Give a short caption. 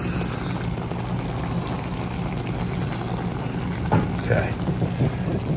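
Chicken broth gently simmering in a metal pan around poached chicken tenders and kale: a soft, steady bubbling over a constant low hum.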